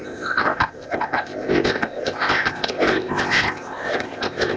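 A person biting and chewing brittle pieces of slate, a quick irregular run of sharp crunches and crackles.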